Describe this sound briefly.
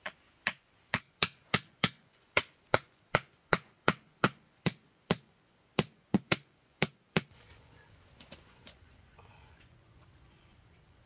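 A hammer driving small wooden stakes into the ground.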